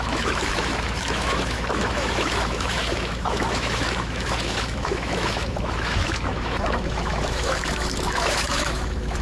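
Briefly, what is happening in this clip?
Shallow river water sloshing and splashing around wading feet, in a steady, irregular crackle, over a steady low rumble.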